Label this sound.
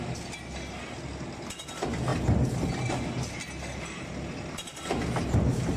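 stamping press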